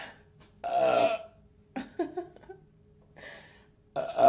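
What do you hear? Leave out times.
A woman belching.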